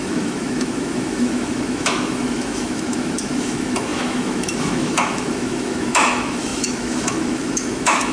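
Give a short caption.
An 11 mm wrench clicking and clinking on the turbo actuator's mounting bolts as they are undone.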